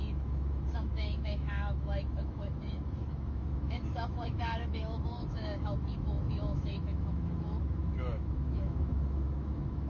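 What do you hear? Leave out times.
A man talking over a steady low rumble.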